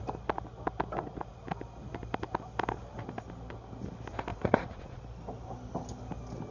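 Scattered light clicks and knocks of fishing tackle and line being handled at the boat's side, the sharpest knock about four and a half seconds in, over the steady low drone of the boat's engine.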